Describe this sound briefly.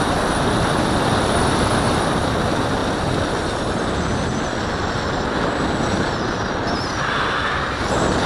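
Wind rushing over the onboard camera of a model glider in flight: a steady, loud roar of air noise, with faint high whistles that drift up and down in pitch.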